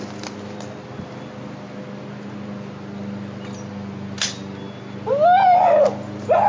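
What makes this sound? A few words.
human voice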